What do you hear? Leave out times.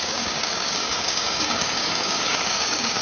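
Gasless flux-cored MIG welding arc from a Hanshin HST-200MIG welder, crackling steadily as the wire is fed automatically into the weld.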